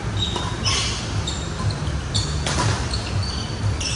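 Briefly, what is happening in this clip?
Badminton rally on an indoor court: sharp cracks of rackets striking the shuttlecock, short squeaks of court shoes and footfalls, over a steady low hum.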